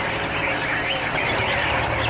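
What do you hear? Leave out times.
Red-vented bulbuls chirping.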